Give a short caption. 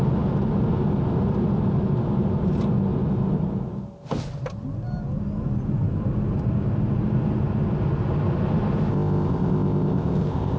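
Steady road and tyre rumble with wind noise inside the cabin of a Tesla Model 3 Long Range Highland at highway speed on winter tyres, with no engine note.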